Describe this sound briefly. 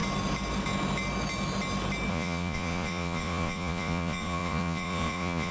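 LIRR MP15AC diesel switcher locomotives rolling slowly past at close range, their EMD diesel engines running with a steady loud drone.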